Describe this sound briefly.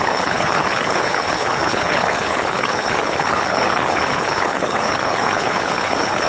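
DJI Phantom 4 quadcopter's four electric motors and propellers running steadily in flight, heard right from the airframe, with wind rushing over the microphone and a thin, steady high whine on top.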